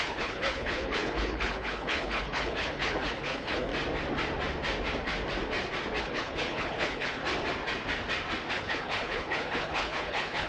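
Steam locomotive working its train up a 3% grade, exhaust chuffing in a steady rhythm of about four to five beats a second over the rumble of the coaches on the rails, heard from an open coach window.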